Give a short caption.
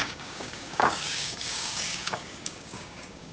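A picture book's paper page being turned by hand: faint rubbing and rustling of paper, a few short swishes.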